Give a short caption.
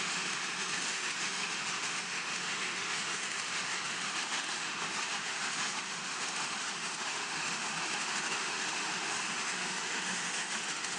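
Case 930 tractor engine running steadily while pulling an MF41 sickle mower, mixed with the fast rattle of the mower's reciprocating knife cutting grass and clover.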